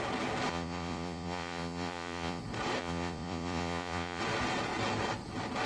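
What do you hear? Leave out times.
Handheld propane torch burning with a hiss that swells and fades, its flame playing on a steel chisel tip.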